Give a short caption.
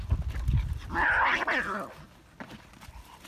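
Cats fighting, letting out harsh screeching cries.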